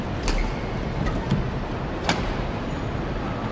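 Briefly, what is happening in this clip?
Badminton rackets striking a shuttlecock in a rally.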